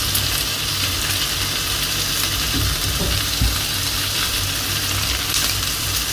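Sliced peppers and onion sizzling gently in a frying pan over low heat, a steady quiet hiss, with one sharp click a little after five seconds in.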